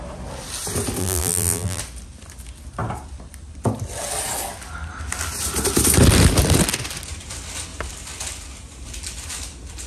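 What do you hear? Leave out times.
Hand food-preparation noises: scattered knocks and clicks on wood and cookware, between stretches of rubbing and scraping.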